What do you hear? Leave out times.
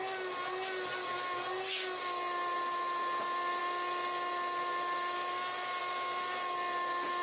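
Wet/dry shop vac switched on.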